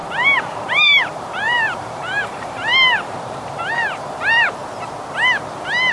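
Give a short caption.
Newborn kitten mewing over and over.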